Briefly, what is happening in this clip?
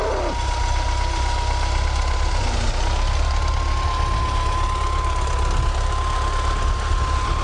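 Tractor diesel engine idling steadily: a constant low rumble with a thin, slightly wavering whine above it.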